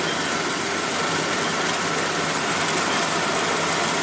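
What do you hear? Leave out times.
Crown Sumo rice combine harvester running as it cuts and threshes standing rice.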